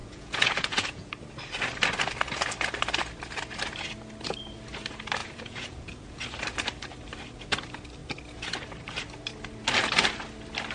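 A plastic bag of frozen strawberries crinkling as the pieces are tipped out and clatter into a plastic blender cup: an irregular run of rustles and clicks, loudest near the end.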